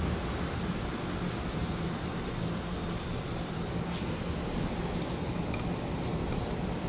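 Montreal Metro MR-63 subway car rolling along with a steady rumble and hum, and a high steady squeal that fades out about three and a half seconds in; a few faint clicks follow.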